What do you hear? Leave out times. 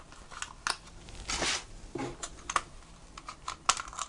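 Light clicks and taps from handling a Sony MZ-R70 MiniDisc recorder as its battery compartment is opened.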